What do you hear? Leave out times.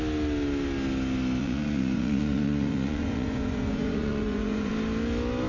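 Aprilia RSV4 RF V4 engine heard from onboard at racing speed, with wind rush.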